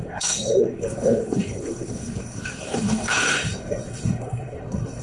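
Chopsticks and ceramic bowls and plates clinking as people eat at a table: two sharp clinks, about half a second in and again a little after three seconds, over a low background murmur.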